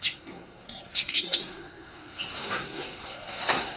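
Short crackles and rustles of a plastic tying strip being handled and wrapped around a mango tree trunk, with a few faint bird chirps.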